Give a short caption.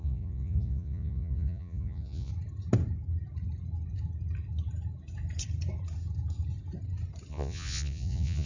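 Car engine and road rumble heard from inside the cabin while driving.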